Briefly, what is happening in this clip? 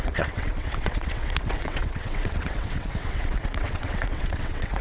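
Wind buffeting the microphone of a camera on a moving mountain bike, over the rolling of the tyres on a dry dirt and grass trail and the clicks and clatter of the bike over bumps.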